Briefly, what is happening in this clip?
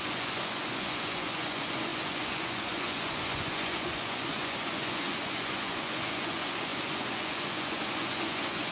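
Steady, even rushing noise with a constant low hum under it, unchanging throughout.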